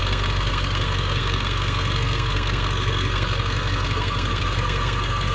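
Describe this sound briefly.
Diesel engine of a 1998 International 4700 LP truck idling steadily.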